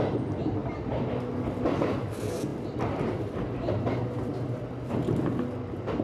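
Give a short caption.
Kintetsu electric train running over points and rail joints into a station, heard from inside the front car.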